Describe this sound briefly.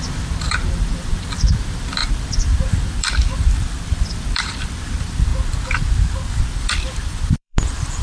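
Sharp clicks, about eight of them at irregular intervals, over a faint low rumble.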